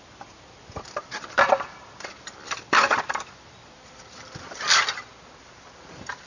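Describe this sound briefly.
Dry split kindling sticks and firewood pieces being set down on a pile on the ground, clattering and knocking against each other.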